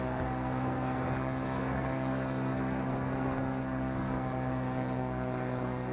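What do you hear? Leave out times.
Onboard sound of a radio-controlled flying wing's motor and propeller running at a steady pitch over wind rush.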